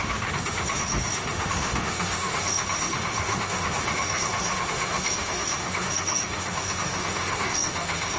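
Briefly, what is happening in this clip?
Bulldozer's diesel engine running steadily under work.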